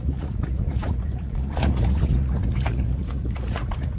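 Wind rumbling on the microphone on a boat at sea. Over it come a few short splashes and knocks, the clearest about two seconds in, from a hooked mahi-mahi thrashing at the surface beside the hull as it is brought in.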